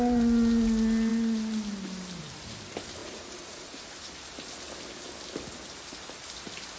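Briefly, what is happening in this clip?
Steady heavy rain.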